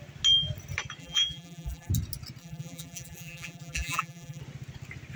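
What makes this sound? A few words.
spoon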